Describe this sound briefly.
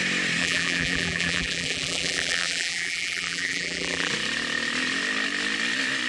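Motocross bike engine heard from an onboard camera, revving up and dropping back again and again as the rider works the throttle and gears along the track.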